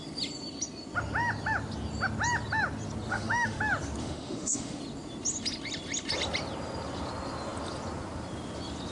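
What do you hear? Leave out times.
A flock of caged quail calling: quick runs of short, arched chirping calls in two spells, over many faint high chirps throughout.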